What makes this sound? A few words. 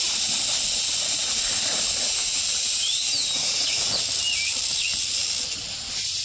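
insects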